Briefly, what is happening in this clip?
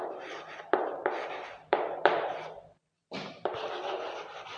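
Chalk writing on a chalkboard.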